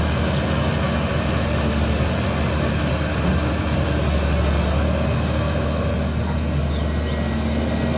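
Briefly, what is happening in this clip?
Cat 320C hydraulic excavator's diesel engine running steadily under working load while the machine digs and swings its bucket.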